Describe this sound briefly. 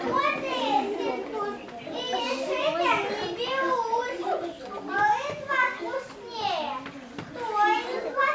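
Young children's high voices talking, going on almost without pause.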